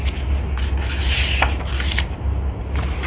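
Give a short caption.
Paper pages of a hardcover picture book being turned and rubbed flat under a hand: light rustles and taps.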